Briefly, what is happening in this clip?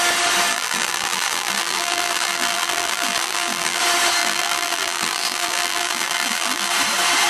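CNC router spindle running steadily while a fine bit carves lettering into a softwood board: a constant pitched tone over an even cutting noise.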